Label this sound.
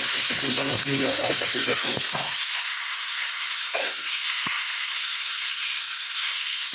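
frying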